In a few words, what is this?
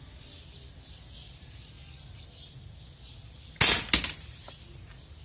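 BB rifle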